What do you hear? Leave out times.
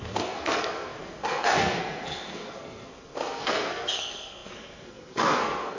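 Squash rally.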